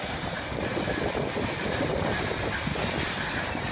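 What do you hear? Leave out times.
Vintage streetcar, Muni car No. 1, rolling along its track with its wheels rumbling and clattering on the rails. It grows steadily louder as it approaches.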